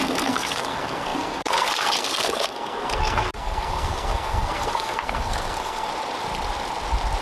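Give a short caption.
River water running steadily over stones, with repeated bouts of sloshing and splashing as pieces of animal tripe are dipped and swished in the current to wash them.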